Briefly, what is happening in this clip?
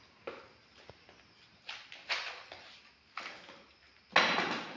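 Wooden boards and a small wooden box being handled, knocked and set down on a concrete floor: a dozen or so irregular knocks and clatters, some with a brief ringing tail.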